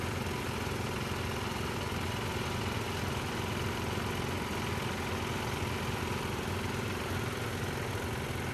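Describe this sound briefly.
Several vintage Sears garden tractors' small engines running steadily as the tractors drive along in a line, giving an even, continuous engine drone.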